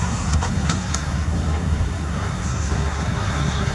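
Steady low outdoor rumble, with a few faint clicks in the first second or so.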